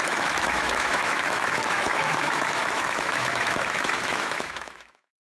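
Crowd applauding: a dense patter of many hands clapping, fading out to silence about five seconds in.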